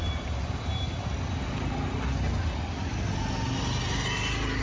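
Busy street traffic: a steady low rumble of vehicle engines and road noise, getting slightly louder toward the end.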